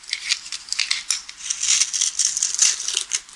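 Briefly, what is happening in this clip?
A utility knife blade scraping and cutting into bars of dry soap: crisp crunching and crackling in repeated strokes as flakes and crumbs break off, with brief pauses between strokes and now and then a sharp snap.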